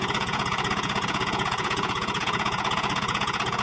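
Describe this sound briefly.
Mahindra B275 DI tractor's three-cylinder diesel engine revving hard under load as it strains to pull a sand-laden trolley with its rear wheels dug into loose sand.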